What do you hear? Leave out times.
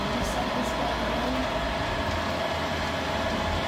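Warner & Swasey turret lathe running steadily, a constant machine drone with a steady mid-pitched whine, as the turret is fed in by its hand lever.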